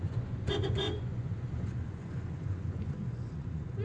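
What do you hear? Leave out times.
Car engine and tyres rumbling steadily from inside the cabin while driving along a rough dirt track.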